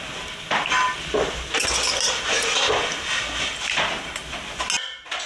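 A metal serving spoon clinking and scraping against a stainless steel pot and a ceramic serving dish as lamb sauté is spooned out, in a handful of separate clinks. The sound cuts off abruptly near the end.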